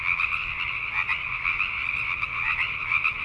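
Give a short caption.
A dense chorus of many Pacific tree frogs (Pacific chorus frogs) calling at once, their overlapping croaks merging into one continuous, steady sound.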